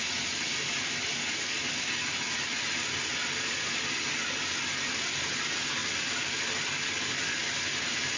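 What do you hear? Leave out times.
Steady hiss of water running from a bathroom tap into the sink.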